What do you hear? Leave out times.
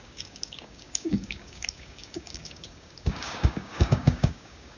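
A rabbit lapping water from a bowl: faint, irregular little licks and slurps.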